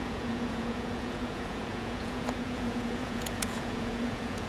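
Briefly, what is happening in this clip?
Steady hum and hiss of a room's ventilation system.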